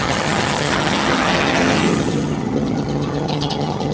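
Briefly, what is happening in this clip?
Road traffic beside a tram line.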